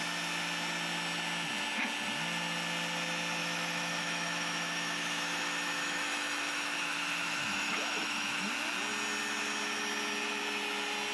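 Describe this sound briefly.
Bosch Colt trim router running steadily as its 1/32-inch single-flute bit cuts foam board on an OX CNC, with the machine's stepper motors whirring in pitch sweeps that rise and fall as the gantry speeds up and slows down.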